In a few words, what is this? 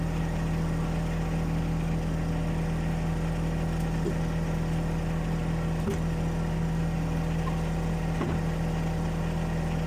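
tractor engine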